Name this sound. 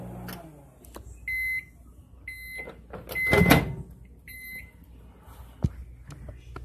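microwave oven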